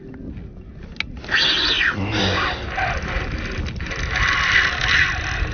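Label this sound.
fishing reel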